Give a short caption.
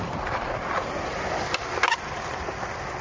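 Skateboard wheels rolling on concrete, a steady rough rumble.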